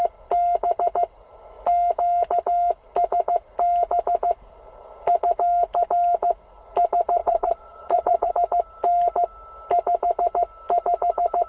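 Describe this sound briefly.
Morse code (CW) on an HF ham transceiver's speaker: a single beeping tone keyed in quick dots and dashes.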